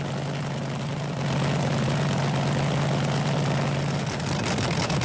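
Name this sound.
dragster engine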